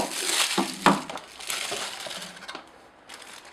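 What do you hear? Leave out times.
Plastic bubble wrap crinkling and rustling as a camera body is unwrapped by hand.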